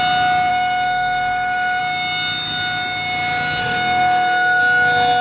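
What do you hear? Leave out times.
Pole-mounted outdoor tornado warning siren sounding a loud, steady tone during a test, holding one pitch without wailing while its loudness slowly swells and fades.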